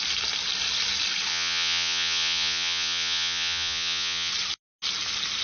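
Chunks of fish sizzling steadily in hot olive oil in a frying pan as they brown. The sizzle cuts out completely for a split second about four and a half seconds in.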